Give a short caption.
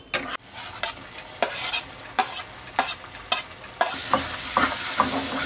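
A metal spatula scraping and stirring a thick masala paste in a frying pan, the paste sizzling in hot oil.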